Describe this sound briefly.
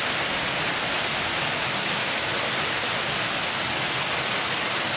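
White water pouring down a stepped cascade, a steady rushing hiss that does not change.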